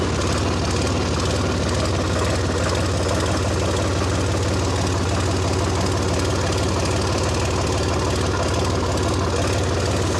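Farm tractor's diesel engine running steadily as the tractor drives, heard loud and close from the driver's seat.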